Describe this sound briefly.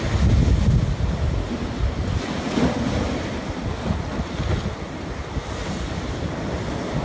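Rough sea waves breaking against a stone harbour slipway wall and sluicing up the slipway, with heavy wind buffeting the microphone.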